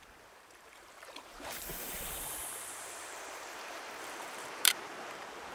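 Small sea waves washing over a rocky shoreline, coming up about two seconds in and holding steady, with one sharp click near the end.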